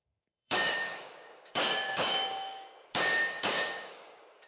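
SIG P365 Fuse 9 mm pistol fired five times: a single shot, then two quick pairs. Each report is followed by a metallic ring that fades over about a second, typical of steel targets being hit.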